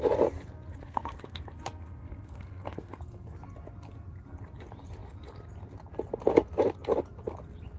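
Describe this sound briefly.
Two puppies eating dry kibble mixed with vegetables from a plastic bowl, crunching and chewing in irregular bursts with quieter gaps between.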